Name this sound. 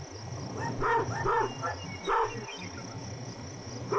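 dog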